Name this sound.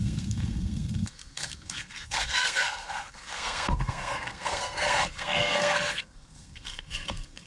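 scraping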